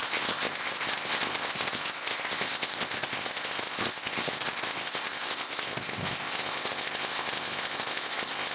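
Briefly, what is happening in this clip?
Heavy rain falling steadily, a dense patter of drops on tent fabric.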